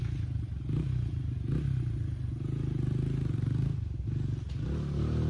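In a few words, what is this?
dirt bike engine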